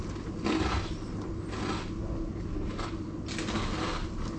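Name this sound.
handling noise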